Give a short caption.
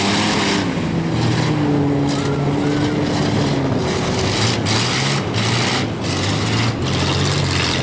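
Demolition derby vans' engines revving up and down over and over.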